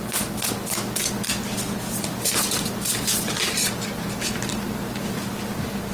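Tarot cards being handled on a tabletop: a quick run of crisp card clicks and slaps in the first four seconds, then two more near the end.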